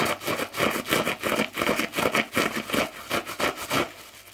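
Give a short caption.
A wet, soapy bath sponge rubbed and squeezed hard against the microphone.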